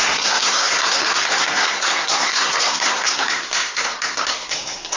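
Audience applauding, many hands clapping together, gradually thinning out and dying away near the end.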